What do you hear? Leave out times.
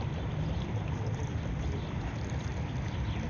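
A small fountain jet bubbling and splashing into an open pool, over a steady low rumble that is the loudest part.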